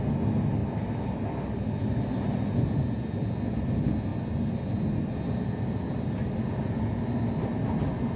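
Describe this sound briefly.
Cabin noise inside an SMRT C151 metro train running on the elevated track.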